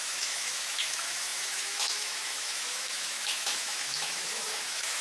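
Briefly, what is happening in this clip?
Samosas deep-frying in a wok of hot oil: a faint, steady sizzle with scattered sharp pops and crackles.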